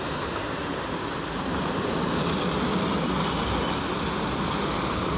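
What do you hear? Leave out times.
WashTec Combiwash Silverlight gantry car wash running, its rotating brushes, water spray and drive motors making a steady noise.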